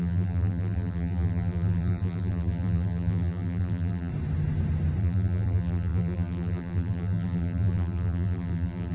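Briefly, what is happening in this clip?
Steady low rumble in the cabin of a Boeing 787 taxiing after landing, from the engines at idle and the wheels rolling over the taxiway.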